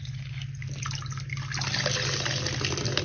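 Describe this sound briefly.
Wet kitchen sponges caked with scouring powder being squeezed in a sink of soapy cleaning solution: squelching and crackling, with liquid dripping and streaming out.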